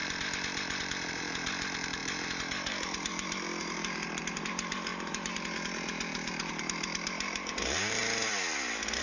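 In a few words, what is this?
chainsaw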